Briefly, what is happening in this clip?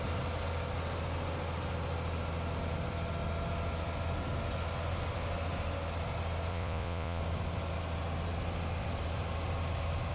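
John Deere 8RX410 quad-track tractor's 9.0-litre six-cylinder diesel working steadily as it pulls away.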